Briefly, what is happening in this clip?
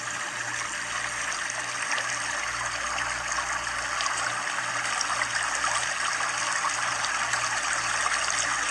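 Waterfall pouring onto rocks into a whitewater stream: a steady, even rush of falling water.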